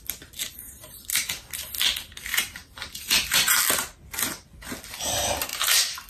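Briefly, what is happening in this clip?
Sticky packing tape being peeled and pulled off an item by hand, in a series of short, irregular rips.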